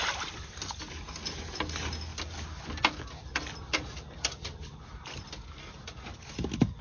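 A yabby net slapping flat onto the lake with a splash, the spray hissing away over about a second. Its rope line is then let out over the side of the boat, with a scatter of faint light clicks and ticks.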